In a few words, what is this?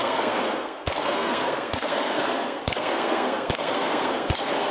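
pistol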